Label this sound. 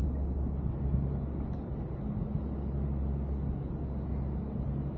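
traffic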